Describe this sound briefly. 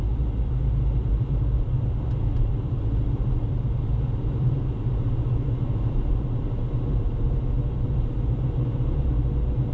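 Car driving at a steady speed: a constant low rumble of road and engine noise.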